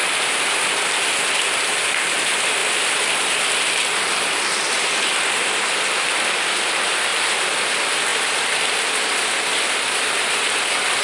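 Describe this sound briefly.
Steady heavy rain falling, a dense even hiss.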